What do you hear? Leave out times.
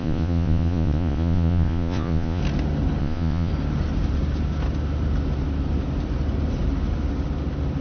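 Moving vehicle heard from inside the cabin: steady engine hum and tyre rumble on a wet road.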